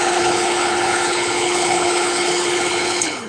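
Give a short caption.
A 300 W hot air gun switched on with a click. Its fan motor spins up to a steady whine over a rushing fan hiss.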